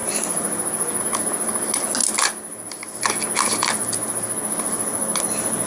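Scissors snipping through the insulated wires of a power cord: a quick cluster of sharp snips about two seconds in, the last of them the loudest, then a few lighter clicks a second later.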